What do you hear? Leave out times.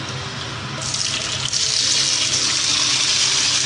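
Chopped tomatoes sizzling in hot oil with cumin seeds and curry leaves in a karahi.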